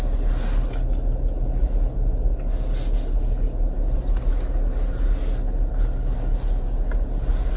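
Steady low rumble of a car heard from inside its cabin, typical of the engine idling. A few faint rustles come from a sneaker being handled.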